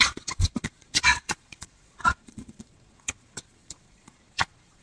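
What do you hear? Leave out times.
Footfalls of runners passing close by on a paved path, heard as an irregular scatter of slaps and clicks.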